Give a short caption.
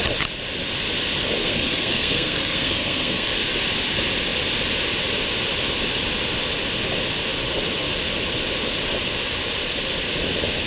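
Steady rushing noise of breaking ocean surf.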